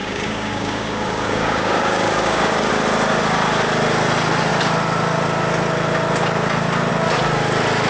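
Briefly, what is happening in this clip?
Craftsman riding lawn mower engine running steadily.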